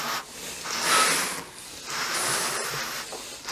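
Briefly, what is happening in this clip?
Two people blowing up rubber balloons as hard and fast as they can.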